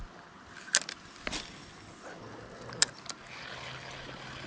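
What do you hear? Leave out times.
Sharp clicks and knocks of fishing gear handled in a boat.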